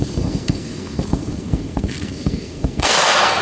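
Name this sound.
shotgun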